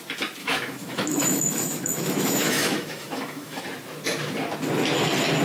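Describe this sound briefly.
Wooden toy trains being pushed along a wooden track: many quick clicks and clacks of the wooden cars.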